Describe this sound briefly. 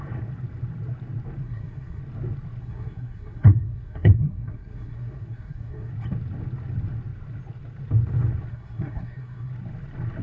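Wind buffeting the deck-mounted camera's microphone and water rushing along the hull of a Viper 640 sport boat under sail, in uneven gusts. A few sharp knocks cut through.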